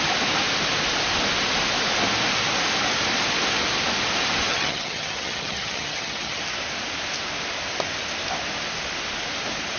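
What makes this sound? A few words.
rain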